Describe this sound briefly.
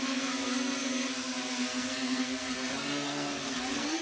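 Four Parkzone 480 960kv brushless motors spinning the propellers of a homemade wooden H-frame quadcopter, a steady buzzing whine as it lifts off and hovers.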